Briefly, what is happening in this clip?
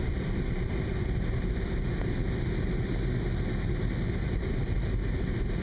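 Steady road noise and wind rumble of a car driving along a highway.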